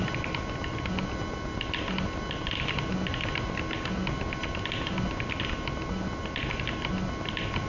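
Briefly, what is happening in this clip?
Fast, continuous typing on mechanical keyboards, a steady patter of key presses, over a faint steady hum.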